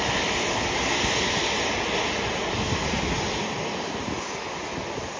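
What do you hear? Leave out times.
Boeing 737 airliner's jet engines running at idle as it taxis: a steady, even noise with no sudden changes.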